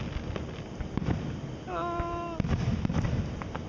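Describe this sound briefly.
Aerial fireworks bursting: a run of sharp bangs with smaller crackles.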